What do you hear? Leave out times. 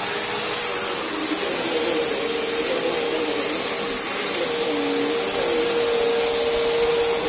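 Bissell CleanView upright bagless vacuum cleaner running steadily as it is pushed back and forth over a rug: a constant airflow hiss with a thin high whine, its motor note sagging briefly in pitch several times as the head drags on the rug's pile.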